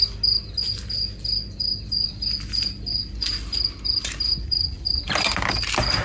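A cricket chirping in an even run of high chirps, about three a second. About five seconds in, a few sharp clicks and knocks come from a metal lever door handle and latch being worked.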